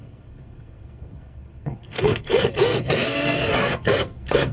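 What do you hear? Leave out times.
Old wooden window frame with its glass pane creaking and squeaking as it is worked by hand.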